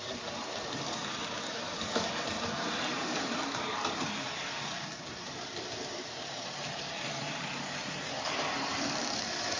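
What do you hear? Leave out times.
Hornby OO gauge BR Class 20 model diesel locomotive running on its track: a steady whirr from the electric motor with wheel rattle on the rails.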